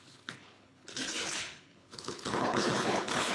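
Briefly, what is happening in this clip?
Plastic bubble wrap rustling and crinkling as it is handled and wrapped around an object, in irregular bursts with a few brief knocks on the counter.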